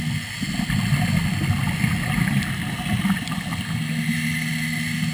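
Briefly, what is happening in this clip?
A scuba diver breathing through a third-lung hookah regulator underwater, in a slow cycle.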